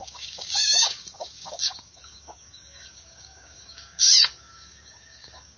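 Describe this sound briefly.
Short, high-pitched animal calls, repeated about a dozen times at irregular gaps, over a faint steady high-pitched tone.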